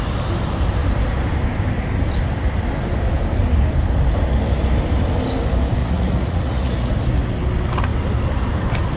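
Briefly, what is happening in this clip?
Road traffic: a steady low rumble of cars moving on a busy road.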